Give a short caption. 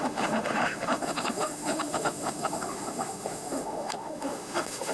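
A flock of domestic ducks quacking over and over, their short calls coming in quick runs.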